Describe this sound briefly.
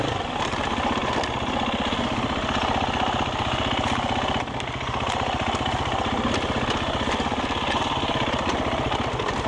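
Enduro motorcycle's single-cylinder engine running at low revs, heard close up from the bike. The revs rise and fall under the throttle as it climbs a rocky trail.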